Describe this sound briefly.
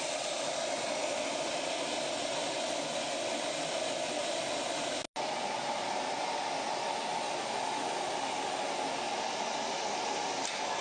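Pellet burner running, its combustion-air fan blowing with a steady rushing noise.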